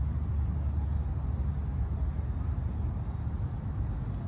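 Steady, deep outdoor rumble of wind buffeting the microphone and road traffic, with no single event standing out.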